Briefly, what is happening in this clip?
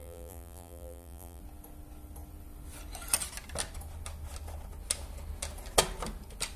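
Oil dipstick being handled at the plastic filler tube of a Briggs & Stratton Intek V-twin.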